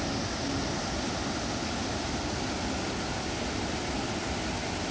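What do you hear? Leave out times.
Steady rushing roar of a large waterfall and river rapids in heavy flow.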